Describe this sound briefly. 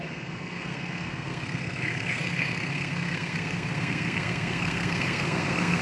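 Diesel-electric locomotive approaching at speed with a train of passenger coaches and running past, its engine drone and wheel-on-rail rumble growing steadily louder until the coaches pass.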